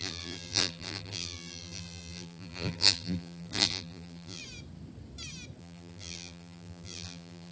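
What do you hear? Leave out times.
Plastic Snap Circuits parts clicking as they are snapped onto the grid and switched.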